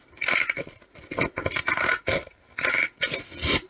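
Scissors cutting through folded paper: a run of short snips in several clusters, with brief pauses between.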